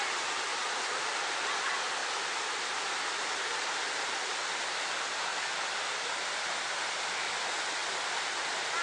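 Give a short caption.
Steady rushing of river rapids, an even hiss of fast-flowing water with no change in loudness, with faint distant shouts now and then.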